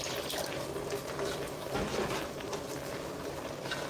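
Milk poured from a jug into a saucepan of thickening Alfredo sauce, then the sauce stirred with a spatula: faint liquid pouring and stirring sounds over a low steady hum.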